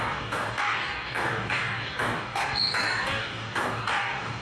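Table tennis rally: a plastic ping-pong ball clicking off paddles and table about two to three times a second, with a low steady hum underneath.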